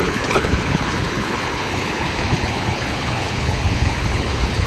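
Sea waves washing over a shallow beach, with wind buffeting the microphone in a low, uneven rumble.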